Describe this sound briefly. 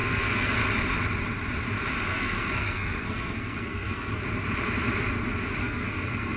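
Wind rushing over the camera microphone of a paraglider in flight.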